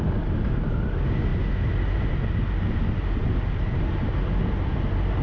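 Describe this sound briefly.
Triumph Tiger 1200 three-cylinder motorcycle riding at town speed, its engine running steadily under a low wind rumble on the microphone.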